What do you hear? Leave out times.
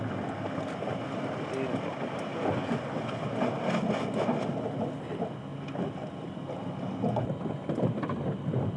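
Motorboat engine running under the rush of wind and water as boats speed over choppy sea.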